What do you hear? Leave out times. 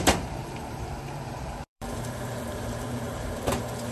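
Steady hum of a kitchen stove with chicken roasting in the pot over a high flame.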